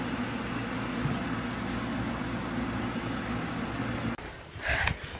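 A steady low mechanical hum, as of a motor running, that cuts off suddenly about four and a half seconds in.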